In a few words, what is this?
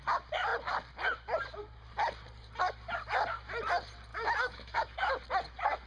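dog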